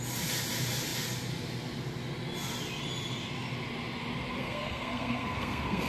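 Sydney Trains double-deck electric train pulling out of the station and running past close by. Two short hisses sound, one near the start and one about two and a half seconds in.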